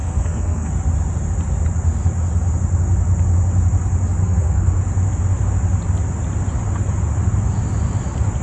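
Steady, high-pitched chorus of insects, such as crickets, over a low background rumble.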